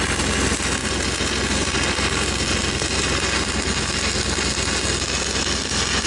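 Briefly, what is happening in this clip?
Stick welding arc crackling steadily as an 8010 Pipeliner rod runs the hot pass on steel pipe, over the steady drone of an engine-driven welding machine.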